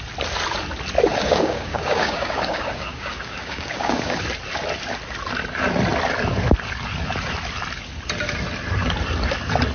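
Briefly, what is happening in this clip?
Shallow floodwater splashing and sloshing as a hand tool and hands stir and poke at a clogged street drain beneath the water.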